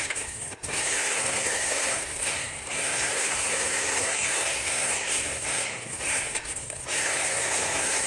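Stick (arc) welding on a steel window grill: the electrode's arc crackling and hissing loudly, with a few short breaks as the arc stops and is struck again.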